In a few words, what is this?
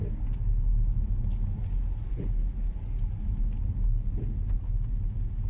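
car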